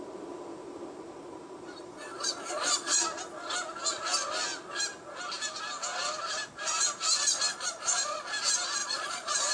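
A flock of greylag geese honking, many calls overlapping, starting about one and a half seconds in after a faint low hiss.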